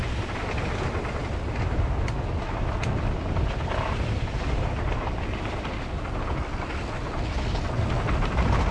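Wind buffeting the camera microphone over the rumble of mountain bike tyres rolling down a dirt trail, with a couple of faint sharp clicks about three and nearly three seconds in.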